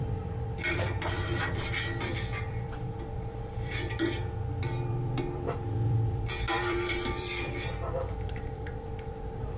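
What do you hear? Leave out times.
Wire mesh skimmer clinking and scraping against a steel pot as potato wedges are scooped out of hot water, with splashing and dripping, in three bursts. A faint steady hum runs underneath.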